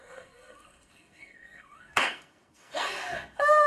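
A woman bursting into laughter: a single sharp slap about two seconds in, a breathy gasp, then a loud high-pitched held laugh near the end.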